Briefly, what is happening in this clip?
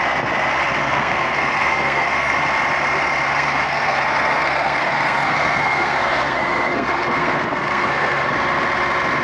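Tractor engines running hard under load, straining to pull through deep mud, with a steady high whine over the engine noise.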